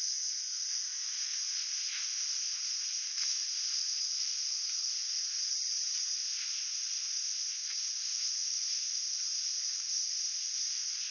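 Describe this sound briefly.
Steady, high-pitched drone of an insect chorus, with a few faint ticks.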